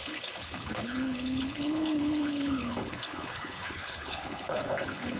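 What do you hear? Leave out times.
Eggs sizzling in hot oil in a wok, a steady hiss.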